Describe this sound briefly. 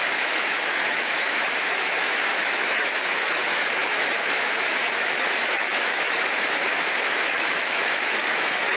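Large crowd giving a standing ovation: dense, steady applause.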